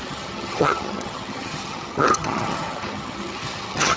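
A man grunting twice with effort, short strained vocal sounds about a second in and just past two seconds, as he pulls a heavy barbell.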